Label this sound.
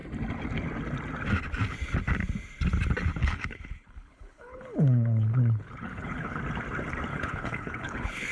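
scuba regulator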